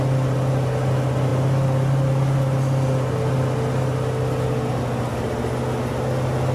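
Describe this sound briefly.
Nissan V8 engine of an overloaded 6x6 logging truck running steadily under load, heard from inside the cab.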